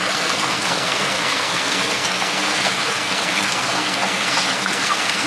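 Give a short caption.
Stream water flowing in a steady, even rush.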